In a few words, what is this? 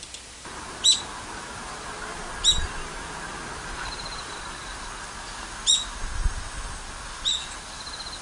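bird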